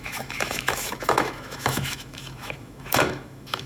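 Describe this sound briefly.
A plastic Dash wall charger being lifted out of its cardboard box tray by hand: scattered light clicks, scrapes and rustling of the packaging.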